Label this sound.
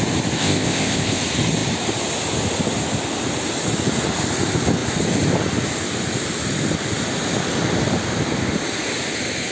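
wind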